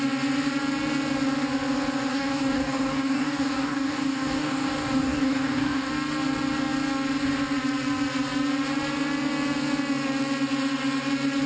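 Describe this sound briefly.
Multirotor drone's electric motors and propellers in flight, heard from its onboard camera.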